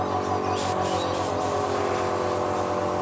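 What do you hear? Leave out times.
Small airbrush compressor running with a steady hum.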